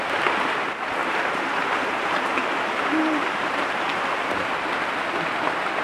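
Steady rushing of a river, with a bird giving a few short, low calls over it.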